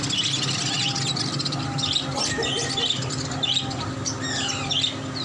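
A large flock of caged budgerigars chirping and squawking together in a constant chatter, over a steady low hum.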